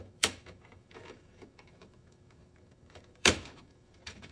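Plastic retaining tabs of a refrigerator icebox cover snapping as a small flathead screwdriver pries them free: a sharp click about half a second in, a louder snap about three and a half seconds in, and a few faint plastic ticks between.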